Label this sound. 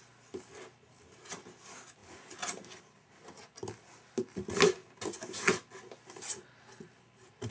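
cardboard box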